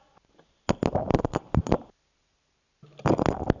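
Rustling and knocks right at a desk microphone, as if it is being handled or papers are moved against it, in two loud bursts about a second long with a stretch of dead silence between them where the sound feed cuts out.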